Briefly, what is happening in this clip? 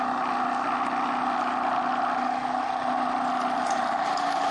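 A Vialle electric LPG pump, freshly rebuilt with new bearings and shaft, running submerged in a bucket of liquid with a steady hum and whine.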